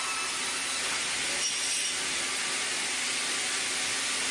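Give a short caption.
Large sawmill band saw running steadily, its blade cutting red meranti timber into boards, with a constant hum under the cutting noise.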